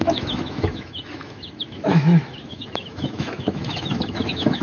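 Week-old chicks peeping: many short, high, falling peeps in quick succession, fairly faint, with a short lower sound about two seconds in.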